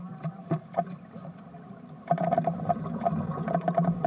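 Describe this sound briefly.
Underwater sound of a scuba diver's breathing.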